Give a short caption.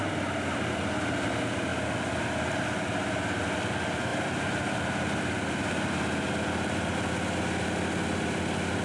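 Mud truck's engine running hard at high, steady revs, its tires spinning and throwing mud as it churns through a deep mud hole.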